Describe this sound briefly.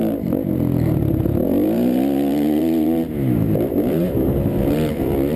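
Dirt bike engine heard from the rider's helmet camera, revving up and down over and over as the bike is ridden hard around a dirt track, with short dips in pitch between the revs.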